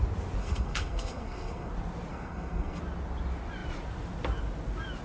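Low rumble of a handheld phone being carried while someone walks in through a doorway, with a sharp click about a second in and another about four seconds in. Short, repeated bird calls begin in the second half.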